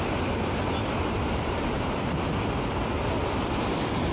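Steady rushing wind noise buffeting the camera microphone on a moving snowmobile.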